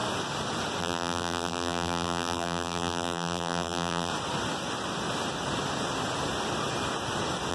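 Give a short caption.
Waterfall pouring over rocks: a steady, unbroken rush of falling water.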